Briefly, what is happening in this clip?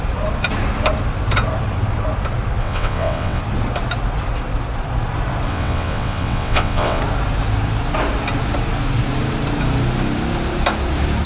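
Hand tools and metal fittings clicking and clinking as a mechanic works on a truck's steering pump lines.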